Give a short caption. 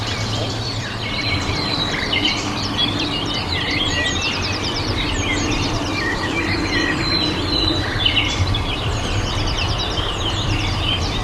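Small birds chirping and singing continuously, many short calls and trills overlapping, over a steady low hum.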